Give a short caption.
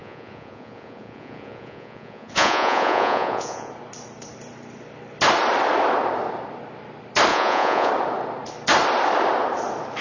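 Five pistol shots from a Sig P232 .380, fired one-handed at an uneven pace.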